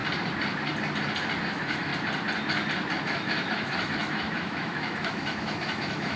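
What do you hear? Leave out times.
Steady background noise, a rumble and hiss with a fast, fine clatter running through it, even in level throughout.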